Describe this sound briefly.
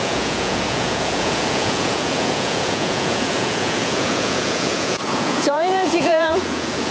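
Steady rush of a tall waterfall plunging onto rocks.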